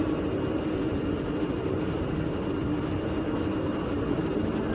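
Fabric CNC cutting machine running, a steady mechanical hum with a constant low tone as its cutting head works across the fabric.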